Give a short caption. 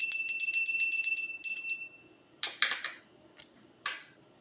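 Small handheld bell shaken rapidly.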